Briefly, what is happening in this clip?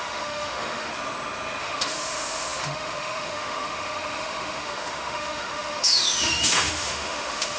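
Stretch film casting line running: a steady machine hum with several held tones.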